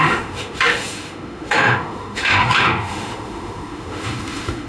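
Four sharp metal clanks, the last two close together, each followed by a brief ring, as a column radiator is shifted and set down on its wall brackets while it is being levelled.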